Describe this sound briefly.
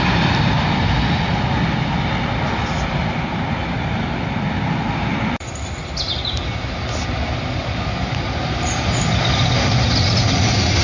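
Jet airliner engines at takeoff power. First a Boeing 787 climbing away, its roar fading.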